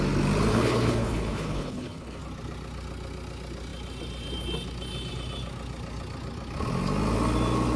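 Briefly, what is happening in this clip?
JCB 3DX backhoe loader's diesel engine working under load as the machine drives into a sand pile, scoops and lifts its front bucket, its pitch rising and falling several times as it is revved. Short high beeps sound now and then over the engine.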